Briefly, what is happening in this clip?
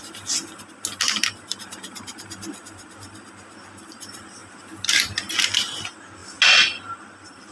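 Short crisp rustles, scrapes and clicks as kofta spice mix is spooned out of its packet onto minced beef in a plastic bowl. They come in a few scattered clusters.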